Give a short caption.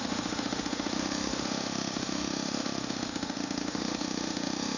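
George Punter 'Simple Simon' 25cc water-cooled four-stroke miniature engine running steadily.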